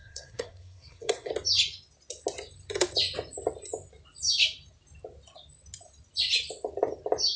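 Small birds chirping repeatedly, short high downward chirps about once a second, with a few sharp clicks and bursts of lower rapid pulses between them.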